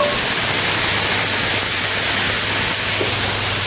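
Mushrooms, cherry tomatoes and onion frying in oil in a hot pan: a steady sizzling hiss.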